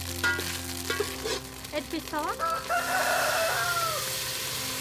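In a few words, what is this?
frying food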